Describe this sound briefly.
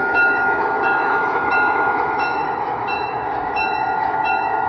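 G scale model diesel switcher running through the yard, with the steady engine drone of its sound system and regular clicking from the track.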